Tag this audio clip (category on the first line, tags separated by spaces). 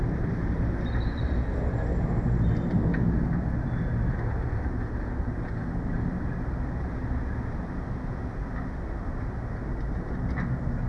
Soundscapes > Nature
artistic-intervention data-to-sound nature weather-data